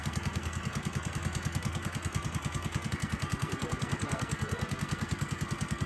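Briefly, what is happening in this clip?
Engine of a tracked rice-field machine running steadily with a fast, even beat.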